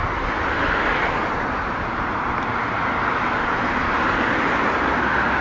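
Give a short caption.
City street ambience: road traffic passing, its noise swelling and fading.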